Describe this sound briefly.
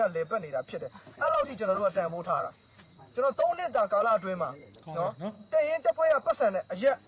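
A man talking in short phrases, with a steady high-pitched insect drone behind him.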